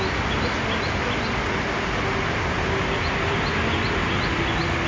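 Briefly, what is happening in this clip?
Steady rain falling.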